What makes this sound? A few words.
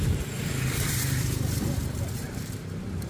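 vehicle engine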